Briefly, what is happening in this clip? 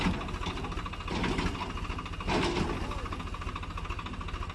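Swaraj tractor's diesel engine running with a steady low, rapid clatter, rising into several short louder bursts.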